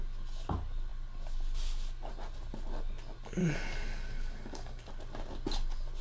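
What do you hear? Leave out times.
Small cardboard trading-card box being handled and opened: a sleeve sliding off and the lid being worked apart, giving scattered taps, scrapes and rustles.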